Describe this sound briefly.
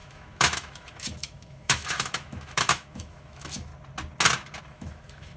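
Metal parts clinking and knocking as the intake camshaft is handled and lifted out of a first-generation Yamaha R1's cylinder head. Irregular sharp clinks.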